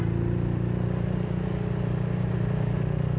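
Suzuki Thunder 125's single-cylinder four-stroke engine running steadily under way, heard from the rider's seat. The level eases slightly around the middle.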